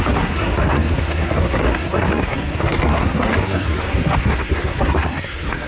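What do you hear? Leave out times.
Motorboat running under way towing a parasail: a steady low engine hum under a rush of wake water, with wind buffeting the microphone in irregular gusts.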